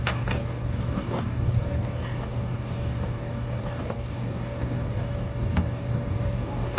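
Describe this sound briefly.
Keys jangling, with clunks and clicks from the trunk of a 1964 Pontiac being unlocked and handled.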